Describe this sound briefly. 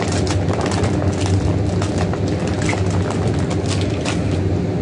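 Clear plastic mailer bag crinkling and rustling as it is handled, over a steady low hum.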